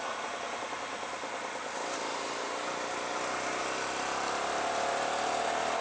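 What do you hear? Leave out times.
Hyosung GT125R's 125 cc V-twin engine under way, pulling through the gears: its pitch dips slightly.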